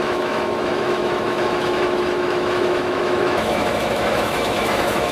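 A food-processing machine running steadily with a hum and a few steady tones; the sound changes abruptly about three and a half seconds in, as another machine or stage of the processing takes over.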